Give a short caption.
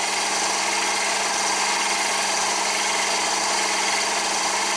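Chinese mini lathe running at top speed with a diamond lapping wheel in the chuck, a steady motor hum.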